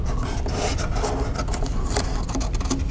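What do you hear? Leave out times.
Blue painter's tape being pulled off and rubbed down by hand onto a model airplane's landing gear: an irregular run of scratchy rubs, rasps and small clicks.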